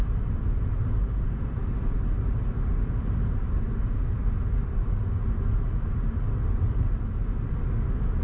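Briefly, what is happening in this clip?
Steady low rumble of a car driving along a road, engine and tyre noise.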